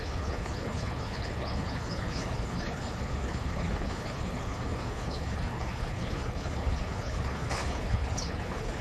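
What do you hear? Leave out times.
Small birds giving many short, high chirps over a steady low outdoor rumble.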